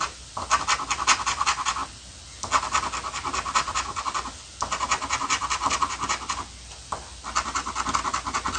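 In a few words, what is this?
scratch-off ticket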